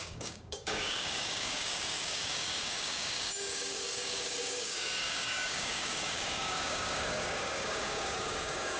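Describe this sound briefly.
Clinks and knocks of steel stock being handled and set in the saw.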